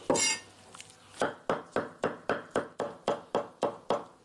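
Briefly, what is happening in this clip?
Cleaver chopping straw mushrooms on a thick round wooden chopping block.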